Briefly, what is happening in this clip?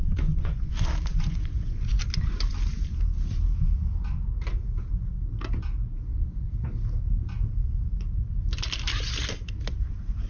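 Footsteps and small clicks and scrapes of someone handling a tape measure on a fresh-sawn hickory slab, over a low steady rumble.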